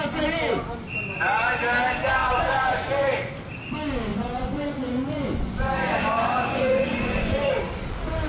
National Museum of Taiwan Literature 台灣文學館 - Taiwan's anti-nuclear power movement 反核遊行
People are fighting for the anti-nuclear power.